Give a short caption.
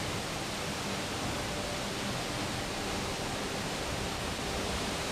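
Waterfall pouring heavily into a deep plunge pool.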